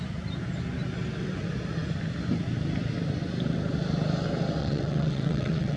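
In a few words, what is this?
engine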